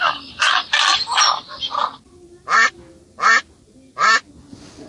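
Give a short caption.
Ducks quacking: a rapid run of calls.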